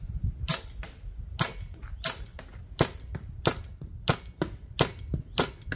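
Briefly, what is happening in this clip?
A paintball marker fired repeatedly at a target.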